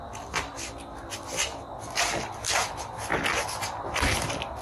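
Sneakers scuffing and shuffling on a concrete driveway during boxing footwork, in quick irregular strokes, with soft thuds of gloved punches. The heaviest, deepest thud comes about four seconds in.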